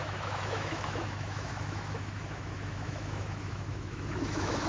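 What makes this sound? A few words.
ocean waves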